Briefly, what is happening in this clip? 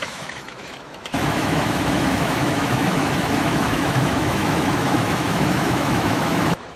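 Shallow mountain river running over rocks, a steady hiss, with a few light clicks from handling a fabric bag's buckle.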